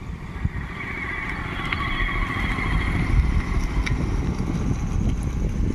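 A motor scooter's small engine running as it rides up the road toward the microphone, growing steadily louder as it nears.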